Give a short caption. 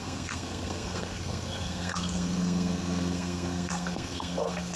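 Close-up eating sounds of a crisp piped butter cookie: scattered small crunches and mouth clicks of chewing.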